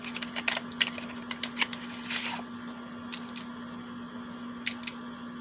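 Light handling noises of a small plastic skincare bottle and its packaging: scattered clicks and taps, with a short rustle about two and a half seconds in, over a steady low hum.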